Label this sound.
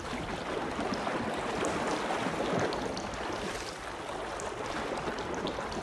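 water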